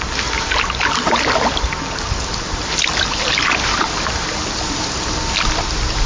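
Paddle strokes from a stand-up paddleboard: the blade dipping and pulling through lake water, with irregular splashes and drips, the clearest about one and a half seconds in and three seconds in.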